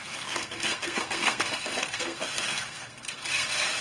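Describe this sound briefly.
Aluminium foil and baking paper crinkling and rustling in irregular bursts, with a few sharp clicks, as the wrapping is cut with scissors and pulled open.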